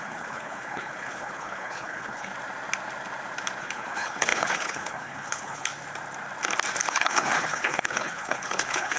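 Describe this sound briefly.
A crane truck's engine runs steadily under a dense chorus of honking calls from a flock of birds.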